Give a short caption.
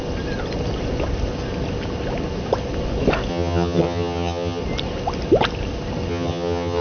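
Outdoor waterhole ambience: a low wind-like rumble with many scattered sharp clicks and small water sounds, under a steady faint hum.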